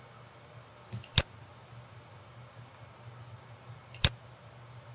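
Two sharp computer-mouse button clicks, about three seconds apart, each with a fainter tick just before it, over a faint steady low hum.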